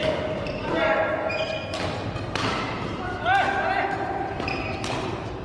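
Badminton rally on a court floor: a few sharp racket strikes on the shuttlecock, with sneakers squeaking as players move, in a large hall.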